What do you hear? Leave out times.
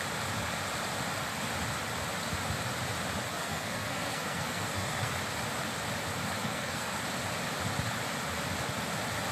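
A river rushing over a low weir and around rocks: a steady, even rush of white water.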